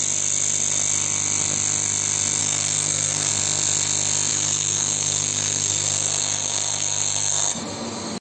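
AC TIG welding arc buzzing steadily on cast aluminium, with a strong high-pitched hiss over a low hum. It drops slightly near the end, then cuts off suddenly.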